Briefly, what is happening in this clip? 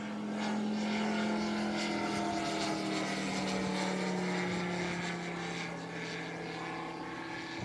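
Engine and propeller of a large radio-controlled Hawker Sea Fury scale model in flight.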